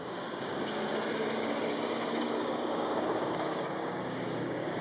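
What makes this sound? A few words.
diesel locomotive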